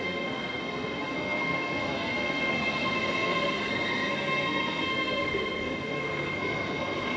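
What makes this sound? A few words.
train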